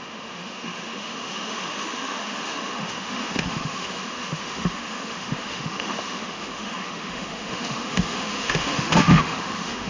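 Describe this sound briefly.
Whitewater of a river rapid rushing steadily, swelling and fading.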